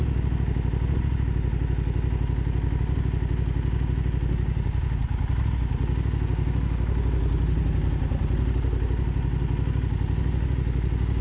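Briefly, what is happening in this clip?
Aprilia sport bike's engine running at low revs while rolling slowly at walking pace.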